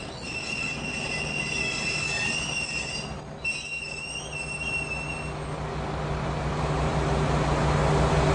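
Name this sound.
diesel railcar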